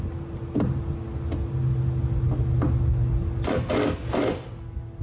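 Cordless impact driver running bolts into an exhaust outlet flange: a steady motor whine as a bolt spins in, then three short, loud bursts of hammering close together about three and a half seconds in as it tightens down.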